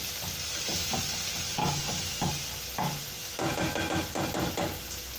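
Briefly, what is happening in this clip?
Chopped onions, green chillies and curry leaves sizzling steadily as they fry in oil in a nonstick pot.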